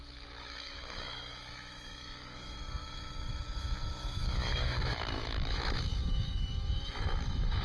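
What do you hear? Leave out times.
Electric radio-controlled 3D helicopter (Mikado Logo 600 SE) flying aerobatics: the motor and rotor-blade whine rises and falls in pitch as the model manoeuvres.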